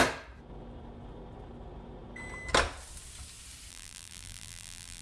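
LG over-the-range microwave oven: a sharp door clunk just after the start, a short keypad beep about two and a half seconds in followed by a click, then the steady hum of the oven running.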